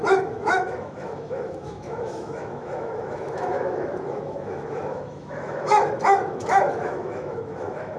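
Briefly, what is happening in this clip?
Dogs barking in a shelter kennel block.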